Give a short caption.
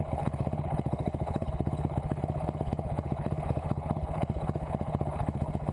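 Dirt bike engine idling steadily close to the microphone, an even, unchanging run of rapid firing pulses with no revving.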